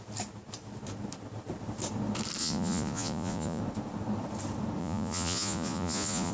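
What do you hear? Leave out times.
German shepherd crunching food with her teeth, in three short bouts of crisp crunches.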